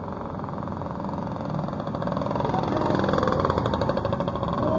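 A motorcycle engine passing close by, getting louder from about two seconds in and staying loud to the end, over the general noise of street traffic.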